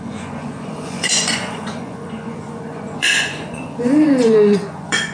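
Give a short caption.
Metal spoon and fork clinking and scraping on a ceramic plate while eating rice and fish, with several sharp clinks.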